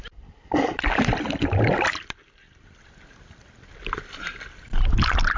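Water splashing and sloshing close to the microphone as a dog swims: a loud spell of splashing about a second in, a muffled lull, then loud splashing again near the end.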